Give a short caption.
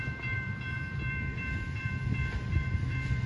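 Double-stack intermodal freight train rolling by with a steady low rumble of the wagons.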